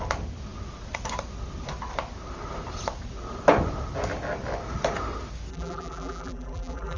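Irregular small clicks and ticks of a pocket knife's blade working masking tape into the gap between car body panels, with one louder knock about three and a half seconds in.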